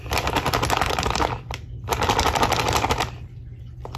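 Plastic bag crinkling as it is handled, in two stretches of dense rapid crackling about a second long each, with a short break between.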